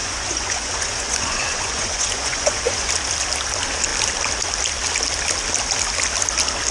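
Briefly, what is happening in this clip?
Shallow rocky creek running steadily over stones, a continuous hiss of water, with scattered light clicks and knocks over it.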